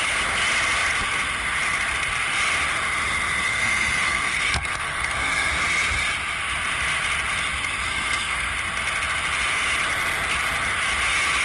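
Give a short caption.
Loud, steady wind rushing over the camera's microphone as a skydiver glides under an open parachute canopy.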